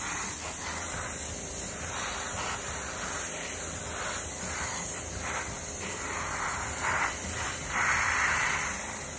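Airbrush hissing, the spray swelling and fading in short pulses as the trigger is worked.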